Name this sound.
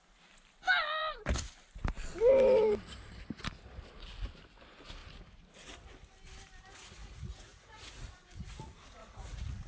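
footsteps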